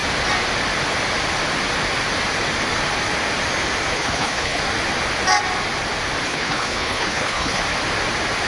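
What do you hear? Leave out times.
Steady hiss of fairly heavy rain, with a few brief sharp sounds.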